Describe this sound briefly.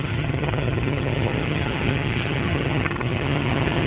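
Lockheed HC-130J Hercules four-engine turboprop and two Sikorsky HH-60G Pave Hawk helicopters flying past together: a loud, continuous mix of propeller drone and rotor noise.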